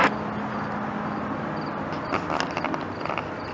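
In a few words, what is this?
ambient noise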